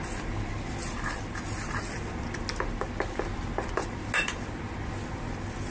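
Metal spoon stirring thin flour-and-water batter in a steel bowl: a soft wet stirring with irregular light clinks of spoon on bowl, the loudest about four seconds in.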